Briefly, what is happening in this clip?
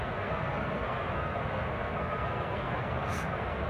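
Steady, unchanging roar of water pouring down the eroded Oroville Dam spillway, heard through a phone livestream that cuts off the high end.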